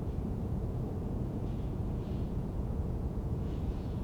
Berlin: Vermessungspunkt Maybachufer / Bürknerstraße - Klangvermessung Kreuzkölln ::: 03.11.2011 ::: 02:25